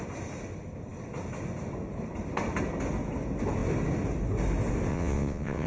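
Diesel-electric locomotive of a passenger express train passing close below, its engine and wheels growing louder as it comes underneath and the coaches follow. A sharp click comes about two and a half seconds in.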